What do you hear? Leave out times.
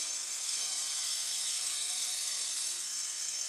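A power tool running steadily with a loud hiss, easing off briefly a few times.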